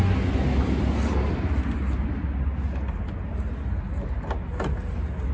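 Small plastic clicks and handling noises from the reverse-light bulb socket being worked into the back of a Lexus IS250 taillight, over a steady low background rumble. Two faint clicks come about four and four and a half seconds in.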